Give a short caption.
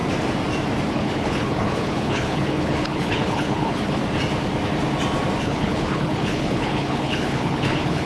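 Old engines running in a big shed: a steady mechanical hum with a frequent, uneven clatter of light clicks and knocks.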